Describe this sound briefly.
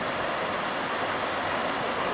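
Water flowing in a small canal: a steady, even rushing that does not change.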